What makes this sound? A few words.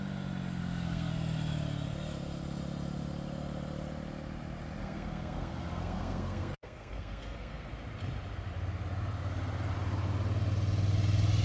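motorcycle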